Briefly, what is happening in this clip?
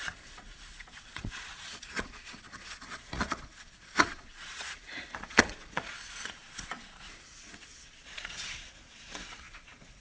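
Hands working a rubber coolant hose onto its plastic quick-disconnect fitting in a car's engine bay.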